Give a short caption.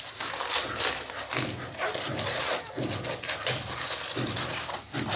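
Newborn pit bull puppies nursing at their mother.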